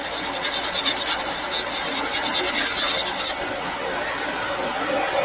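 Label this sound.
colored pencil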